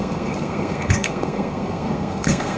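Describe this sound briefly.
Metal fork clinking and scraping against a plate of fries and gravy while eating.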